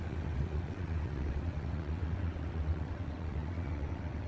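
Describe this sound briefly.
Steady low outdoor rumble with an even hiss over it, with no distinct events.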